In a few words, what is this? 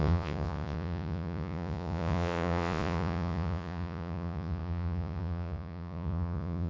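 vehicle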